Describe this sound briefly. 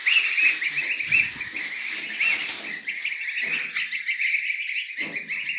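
A brood of two-week-old goslings peeping constantly in a high, dense chorus.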